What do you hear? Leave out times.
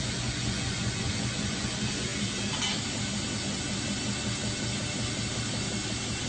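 Bosch WFF1401 front-loading washing machine running mid-cycle with a steady hum, its motor bearings and brushes freshly replaced.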